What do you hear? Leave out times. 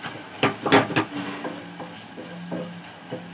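Wooden spatula stirring and scraping mutton and onions in an aluminium pressure cooker pot.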